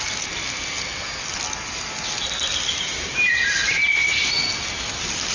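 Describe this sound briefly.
Dry sticks and twigs clattering and crackling as a small kindling fire is stacked and lit, with birds chirping now and then.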